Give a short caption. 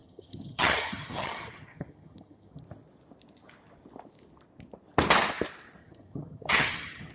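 Fireworks going off.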